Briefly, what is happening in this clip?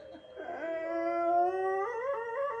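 Presa Canario dog howling in long held howls, joined by wolves howling from a television.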